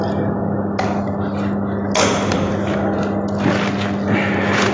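Scissors snipping thin wire: two sharp snips about a second apart, the second the louder, followed by rustling of the plastic artificial-grass mat as the wire is worked through it. A steady low hum runs underneath.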